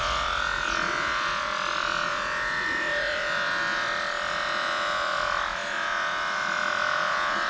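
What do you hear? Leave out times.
Heiniger cordless animal clipper running with a steady hum as its blade shaves through a dog's matted coat.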